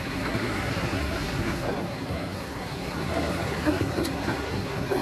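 Sawmill log debarker running with a log passing through it, stripping off the bark: a steady, dense mechanical rumble and grinding.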